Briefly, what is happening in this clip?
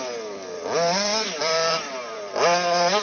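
HPI Baja 5T 1:5-scale RC car's 26 cc two-stroke gasoline engine with a Jet-Pro tuned pipe, revving up and dropping back over and over as the throttle is worked, with a few short lifts off the throttle.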